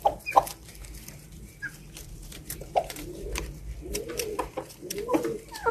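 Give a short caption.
Rabbits chewing spinach leaves, giving many sharp, crisp clicks, while short, low bird calls that rise and fall come and go in groups.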